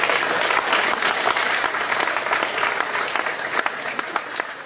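Audience applauding, many hands clapping at once, slowly dying down near the end.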